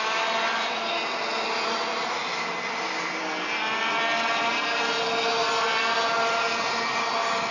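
A pack of ROK Senior racing karts, each with a 125 cc two-stroke engine, running at race pace. Several engine notes overlap and rise and fall in pitch as the karts speed up and slow.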